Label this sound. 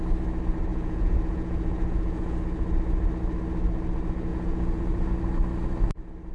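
car engine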